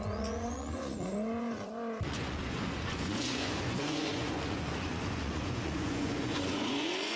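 Car engine revving hard, the sound changing abruptly about two seconds in. It is followed by a Chevrolet Camaro accelerating out of a parking lot, its engine note climbing steeply about seven seconds in.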